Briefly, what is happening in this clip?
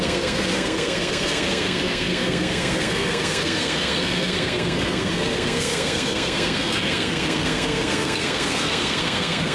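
Empty coal hopper cars rolling past, with a steady rumble of steel wheels on rail and scattered clicks as the wheels cross the rail joints.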